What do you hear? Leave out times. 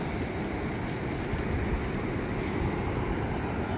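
Steady wind rumbling on the microphone over the continuous wash of surf breaking on a sandy beach.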